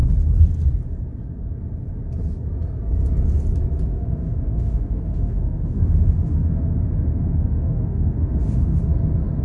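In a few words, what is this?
car interior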